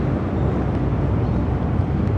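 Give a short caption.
Steady rumble of road traffic, with a few faint clicks.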